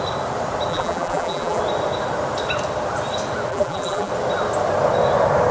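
Outdoor morning ambience with birds calling: one short high call repeats about twice a second, with a few other scattered chirps, over a steady low hum that swells near the end.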